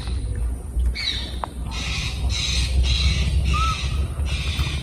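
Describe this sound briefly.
A crow cawing.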